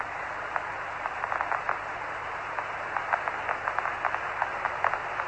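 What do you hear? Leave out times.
Hiss of the Apollo 11 mission radio voice loop, held open between transmissions.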